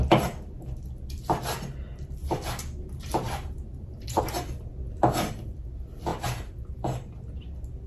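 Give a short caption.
Kitchen knife chopping cooked meat on a wooden cutting board.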